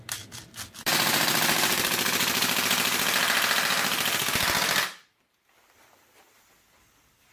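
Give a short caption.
VFC M27 airsoft rifle with a Daytona HPA gun kit firing long fully automatic bursts without BBs on oiled air, to run in the new mechanism. The rapid fire breaks off several times.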